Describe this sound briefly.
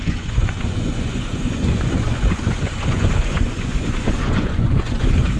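Wind buffeting the microphone, with the mountain bike's tyres rolling over a dirt trail and the bike rattling and knocking over bumps on a fast downhill ride.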